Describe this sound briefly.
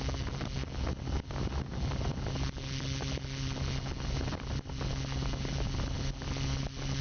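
Multirotor drone's motors and propellers humming steadily, heard through its onboard camera's microphone.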